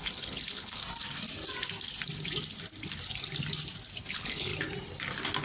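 Water running from a tap and splashing over a plastic dishwasher filter being rinsed under it in a sink, with a few short sharp clicks near the end.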